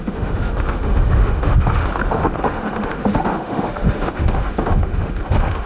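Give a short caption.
Mountain bike riding down a loose, rocky trail: tyres rolling over stones and gravel, with frequent clicks and rattles from the bike over the bumps, and wind on the microphone.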